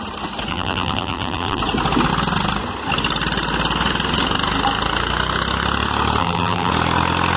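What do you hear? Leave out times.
Diesel engine of a Fiat 450 (U445) tractor running under load while pulling a plough through grassy ground.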